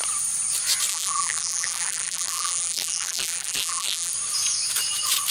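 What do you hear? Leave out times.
Insects chirring in a steady, high-pitched drone.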